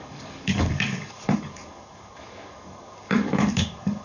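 Plastic K'nex rods and connectors clicking and knocking as the model is handled and pieces are snapped together: a few clicks about a second in, then a quick run of clicks near the end.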